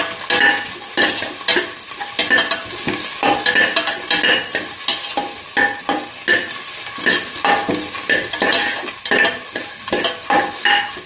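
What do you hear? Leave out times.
Beef and vegetable stew bubbling in a cooking pot.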